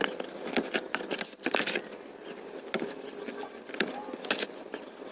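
Utility knife blade slicing through cardboard: faint, irregular crackles and sharp snaps as the blade is pushed along the cut.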